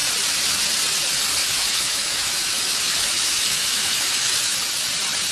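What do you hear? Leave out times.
Thin slices of marinated beef bulgogi sizzling on a hot ridged grill pan.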